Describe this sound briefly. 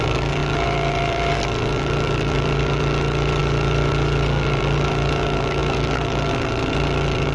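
Champion 27-ton hydraulic log splitter's gas engine running steadily, its note shifting a few times as the ram is cycled.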